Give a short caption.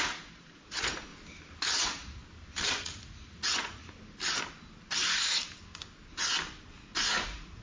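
Machete blade knocking against a wooden block a few times.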